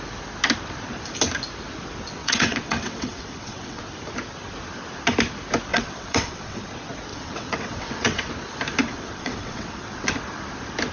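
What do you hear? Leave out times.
Plastic Lego bricks being handled and pressed together: irregular sharp clicks and light taps.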